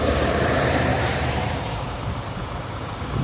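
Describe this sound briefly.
A convoy of heavy lorries, Scania tractor units among them, driving past one after another.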